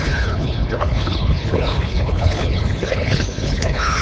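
Animal calls: many short, high, downward-sliding chirps throughout, with a longer squeaky call at the start and another near the end, over a steady low rumble.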